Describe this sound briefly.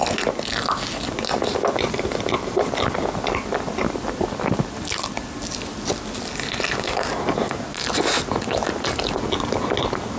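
Close-miked eating of rainbow crepe cake with cream: wet chewing and lip-smacking with many sharp mouth clicks, steady throughout.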